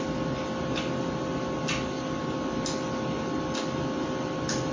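Sharp clicks about once a second over a steady electrical hum.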